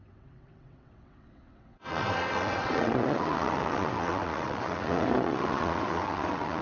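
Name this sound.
truck engine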